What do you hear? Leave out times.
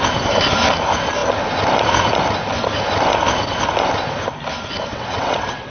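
Glass vase shattering, with its shards and the glass marbles inside clattering and clinking in a dense rattle of many small hits that slowly fades away.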